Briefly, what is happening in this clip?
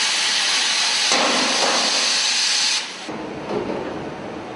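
Robotic welding on a car body line.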